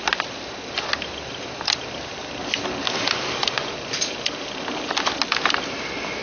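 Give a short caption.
Cat crunching dry kibble from a metal bowl.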